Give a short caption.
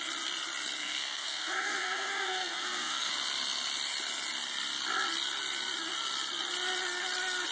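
Electric alpaca shears running steadily while the restrained alpaca cries out again and again in distress.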